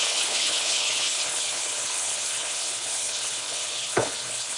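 Onions and sweet peppers sizzling in butter in a cast-iron skillet, a steady hiss that fades a little, with a single sharp knock about four seconds in.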